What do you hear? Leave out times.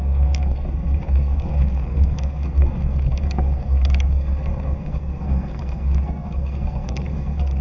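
Rumble and wind buffeting on a handlebar-mounted action camera as a 2017 Fuji Jari 1.5 gravel bike rides over rough, rutted grass, with frequent clicks and rattles from the bike jolting over bumps.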